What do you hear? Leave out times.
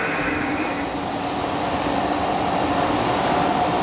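Mechanical three-roller plate rolling machine (W11-10X3000) running, its gearbox-driven bottom rolls turning to bend a metal plate: a steady mechanical whine and hum.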